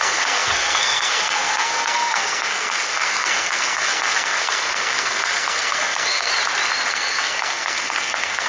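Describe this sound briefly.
Live concert audience applauding and cheering.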